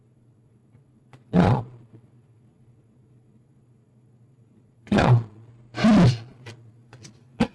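Corrupted recording audio: a steady low hum broken by three loud, harsh bursts of noise, about one and a half, four and a half and five and a half seconds in, then a few sharp clicks near the end.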